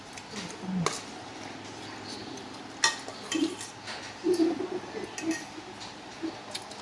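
Metal spoons clinking and scraping against a stainless steel basin of rice while two people eat from it: scattered sharp clinks, the loudest about two and a half seconds in.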